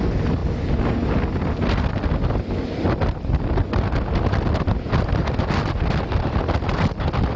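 Heavy wind buffeting the microphone and water rushing and splashing as a small boat runs fast through choppy sea, with irregular gusts from about one and a half seconds in.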